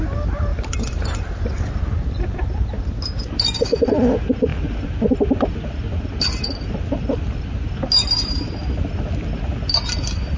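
Black peppercorns dropped by hand into empty glass jars, clinking sharply against the glass about four times. A chicken clucks in two short rapid runs, about three and a half and five and a half seconds in.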